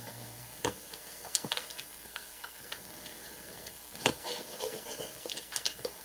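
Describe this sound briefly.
Hands opening a cardboard trading-card box: scratching and rubbing on cardboard with scattered clicks and taps.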